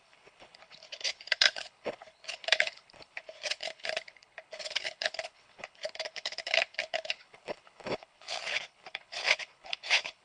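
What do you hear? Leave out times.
A knife whittling a piece of green bamboo.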